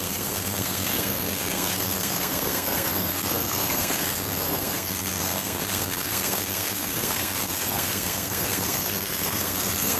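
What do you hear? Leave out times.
Ultrasonic cleaning tank running steadily with a glass vessel standing in its water: a low hum under high whining tones and a hiss of cavitating water.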